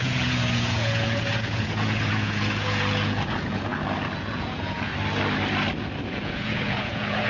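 North American P-51 Mustang's Rolls-Royce Merlin V-12 engine running at power in a low pass and climb: a loud, steady propeller drone with a rushing hiss that swells and fades, its pitch shifting slightly as the fighter moves overhead.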